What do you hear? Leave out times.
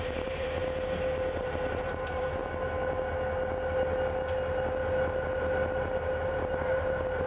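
Diesel locomotive running slowly through a switching move, its engine giving a steady hum with a constant high tone over a low rumble, with a few faint clicks.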